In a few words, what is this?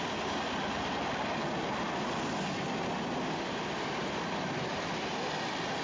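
train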